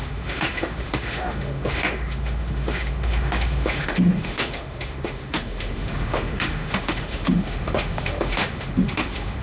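A long fish-cutting knife chopping through a fish on a wooden block: sharp knocks of the blade into the wood at irregular intervals, roughly two a second, over a steady low hum and voices.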